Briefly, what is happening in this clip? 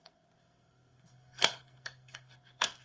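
Hands opening a small box of coasters and taking them out: a few sharp clicks and taps.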